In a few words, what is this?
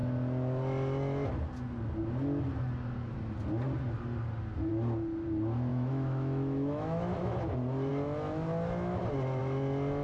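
car engine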